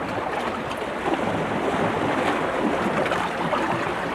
Dover-Folkestone Heritage Coast, Capel le Ferne, Kent, UK - Sea swirling through rocks
This recording was taken from a rock wave-breaker which you can just about see under the surface of the water. The mics were level with the surface of the rocks, so the sounds of the sea are about as loud as the sounds from within the wave-breaker of the water splashing and bubbling.
Again, you can hear the fog horn somewhere at sea in roughly 1 minute intervals.
9 April 2015, 13:26